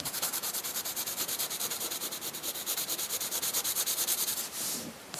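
Graphite pencil hatching on drawing paper: rapid, even back-and-forth strokes, several a second, pressed hard to lay in the darkest shadow. The strokes break off briefly near the end.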